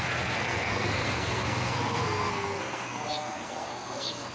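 Road traffic running steadily, with a vehicle passing in the first two seconds. Two short high chirps near the end.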